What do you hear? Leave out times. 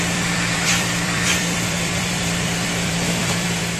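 Steady hum of a parked electric commuter train's onboard equipment, broken by two brief cuts.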